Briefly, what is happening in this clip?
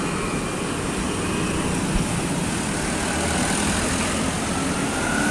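Road traffic on a multi-lane city street: motorcycles and cars passing with a steady engine hum and tyre noise.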